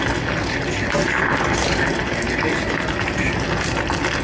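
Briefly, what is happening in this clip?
Pot of instant noodles boiling on the stove, bubbling steadily, with a few sharp clicks of a plastic spoon against the pot as the noodles are stirred.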